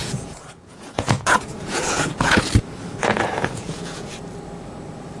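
An earphone box and its packaging being handled and opened. Several sharp clicks and knocks with scraping in between come in a cluster from about one to three seconds in, followed by faint handling.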